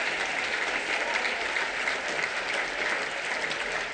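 Audience applauding, many hands clapping steadily and easing off a little near the end.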